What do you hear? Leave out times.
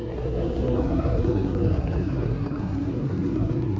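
A motor vehicle engine running close by in street traffic.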